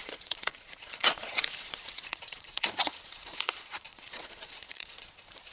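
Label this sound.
cardboard box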